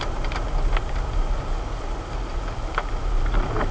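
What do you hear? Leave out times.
Moving car heard from inside the cabin: a steady low road and engine rumble, with scattered light rattles and clicks.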